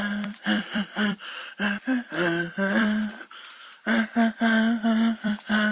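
A person's voice humming in short, choppy syllables on a fairly steady pitch, with breathy hisses between them.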